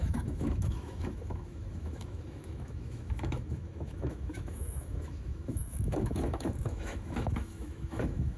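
Plastic front bumper cover of a Suzuki Swift being worked loose from its clips by hand: irregular clicks, knocks and rustling, busiest about six seconds in.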